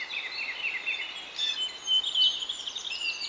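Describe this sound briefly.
Songbirds singing: a dense chorus of quick chirps and trills, several birds overlapping.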